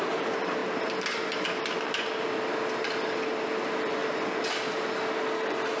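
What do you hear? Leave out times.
Long-reach demolition excavator (Hitachi 350 built up as a KMC 400 high-reach) working on concrete: a steady machine noise with a held tone that comes and goes, under the crunching and clatter of broken concrete.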